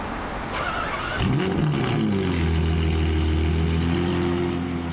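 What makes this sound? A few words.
car engine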